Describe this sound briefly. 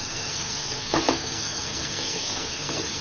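Diced snake gourd sizzling in oil in a stainless steel pot as a spatula stirs it, a steady hiss with a few short scrapes and knocks of the spatula against the pot.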